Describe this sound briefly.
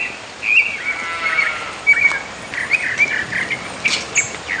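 Small birds chirping over and over.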